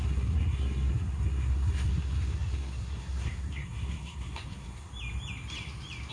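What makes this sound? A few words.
ambient noise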